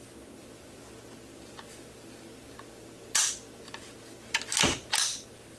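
The action of a Squires Bingham (Savage) .22 semi-automatic rifle worked by hand as a function check after reassembly: a sharp metallic click near three and a half seconds in, then a longer clack and a snap a little over a second later as the bolt is pulled back and let fly forward.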